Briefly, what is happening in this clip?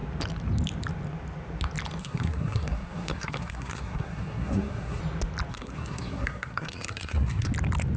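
Close-up kissing and lip-smacking right on a microphone grille: a steady stream of wet clicks and smacks.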